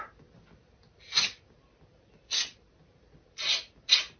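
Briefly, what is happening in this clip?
Aerosol can of foam spraying in four short hissing bursts.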